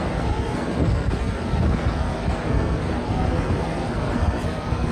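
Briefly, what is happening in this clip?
Steady low rumble of moving air buffeting the microphone, with a faint steady hum underneath.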